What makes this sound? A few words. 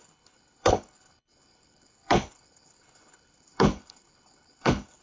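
chopping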